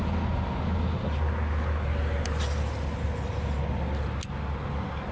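Wind buffeting a chest-mounted camera's microphone: a steady low rumble, with two sharp clicks, about two and a half and four and a half seconds in.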